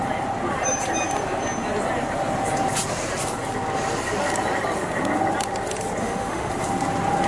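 Steady cabin noise inside a diesel railcar as the train runs, with a faint held hum, and passengers' voices murmuring in the background.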